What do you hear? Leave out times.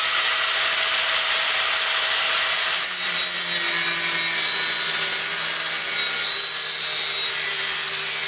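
Angle grinder with a cut-off disc cutting through a wooden chair leg.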